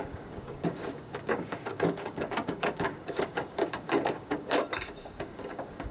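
Hand tin snips cutting a downspout hole in a rain gutter: a series of irregular, crisp snips, a few a second, the loudest a little under five seconds in.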